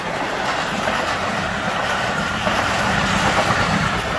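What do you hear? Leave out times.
Diesel-hauled passenger train passing close at speed.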